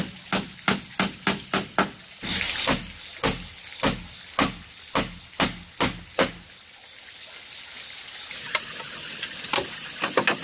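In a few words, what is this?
hammer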